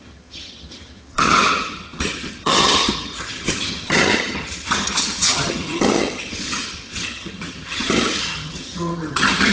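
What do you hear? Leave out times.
Pickleball rally: a hard paddle striking a hollow plastic ball, with the ball bouncing on the court, gives sharp pops at irregular intervals, some of them loud. Voices come in between the hits.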